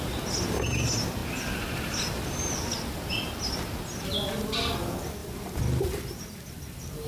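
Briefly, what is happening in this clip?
Sparrows chirping: a steady run of short, high chirps, interrupted by several sudden knocks that are louder than the birds.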